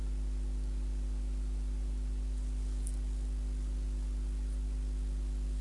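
Steady low electrical mains hum with a buzz of evenly spaced overtones, over faint background hiss; a faint click about three seconds in.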